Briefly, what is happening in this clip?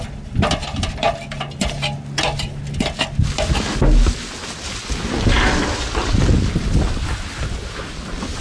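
Hay bales thudding down and hay rustling as bales are thrown from a stack into a cattle manger.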